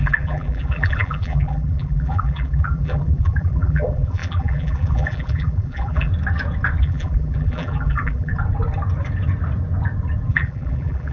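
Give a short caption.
Water lapping and splashing irregularly against a canoe's hull as it moves across choppy water, over a steady low rumble of wind buffeting the microphone.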